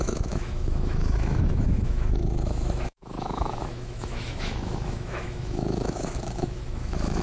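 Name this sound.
cat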